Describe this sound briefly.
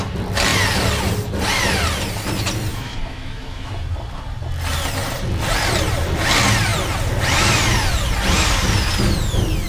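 Handheld electric drill boring into a concrete block wall. The motor runs in short bursts and is stopped several times, each stop a whine that falls in pitch as the chuck spins down.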